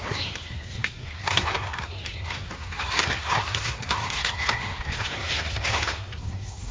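Plastic and paper packets crinkling and rustling as they are handled and torn, in a dense run of irregular crackles.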